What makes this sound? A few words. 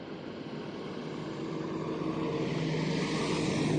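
outboard motor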